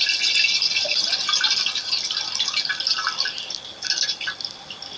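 Water churning and splashing in a glass round-bottom flask, stirred by an overhead stirrer driven by a hand-blender's DC motor, with a faint steady high whine. The sound dies away gradually as the supply voltage is turned down and the stirrer slows.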